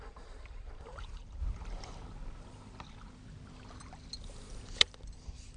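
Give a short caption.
Small waves lapping against a fishing boat's hull.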